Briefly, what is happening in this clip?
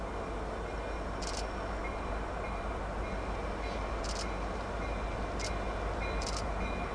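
A distant freight train led by diesel locomotives (CN SD75I and C44-9W) approaches, a steady low rumble slowly growing louder.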